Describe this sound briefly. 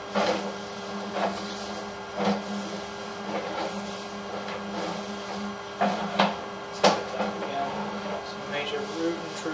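Sewer inspection camera being retrieved, its push cable pulled back out of the pipe: irregular clicks and knocks, a few louder sharp ones, over a steady low hum.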